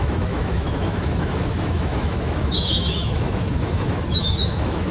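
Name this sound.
songbird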